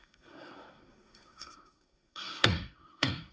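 Two-jaw gear puller being worked to draw the crankshaft sprocket off an FA20DIT engine block, making a run of sharp knocks, about three a second, that starts a little past halfway, after faint handling noise.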